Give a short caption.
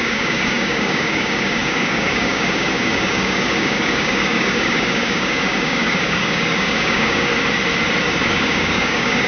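Hino 260JD truck's diesel engine running under load as the truck crawls through deep mud, a steady drone that grows louder as it comes closer.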